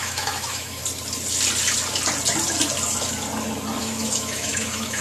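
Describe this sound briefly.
Bathroom tap running into a sink.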